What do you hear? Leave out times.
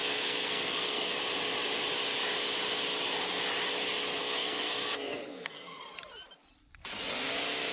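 Stanley SXP-V22 2.2 kW electric pressure washer running: a steady motor-and-pump hum under the hiss of the high-pressure jet blasting mud off a car's side.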